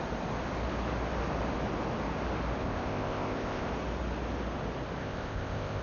Yilan County, Taiwan - Sound of the waves
Sound of the waves
Zoom H6 MS+ Rode NT4
Zhuangwei Township, Yilan County, Taiwan, 26 July, 14:38